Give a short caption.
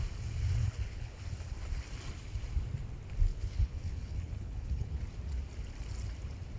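Wind buffeting the microphone in gusts, over the hiss of small waves washing across rocks at the shoreline.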